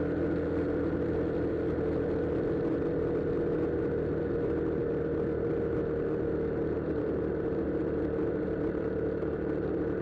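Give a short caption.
Motorcycle engine running at a steady cruising speed, its note easing slightly lower, under a constant rush of road and wind noise.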